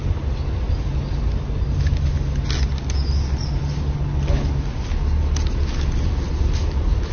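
Street ambience: a low steady hum and rumble, with scattered light clicks from about two seconds in.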